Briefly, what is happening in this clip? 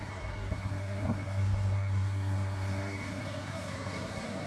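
Caterpillar 385C L ME hydraulic excavator running, its diesel engine and hydraulics working as the boom and bucket are moved. A steady whine sits over the engine's deep hum, and the level swells and eases a little with the work.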